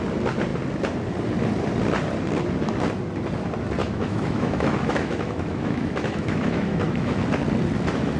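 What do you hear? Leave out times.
Many motorcycle engines running together, a dense, steady din with frequent sharp cracks scattered throughout.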